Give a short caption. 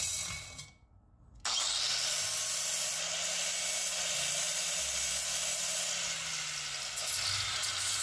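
Hand-held electric angle grinder with an abrasive disc running against the metal of a car's front end, a steady grinding rasp.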